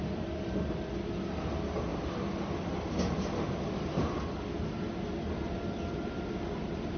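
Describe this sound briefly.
Docklands Light Railway train running, heard from inside the front car: a steady rumble with a thin whine that slowly rises in pitch.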